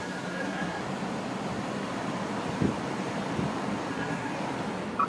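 Steady low rumble and hiss of a car idling and creeping forward, heard from inside the cabin with the driver's window open. A short high chirp comes near the end.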